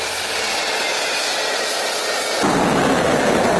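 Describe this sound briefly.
Su-57 fighter jets' turbofan engines.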